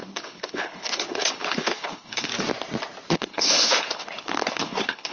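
Hard plastic clicks and rattles of a Nerf blaster and its scope being handled, as the scope is slid onto the rail on top of the gun. A brief hissing scrape comes about three and a half seconds in.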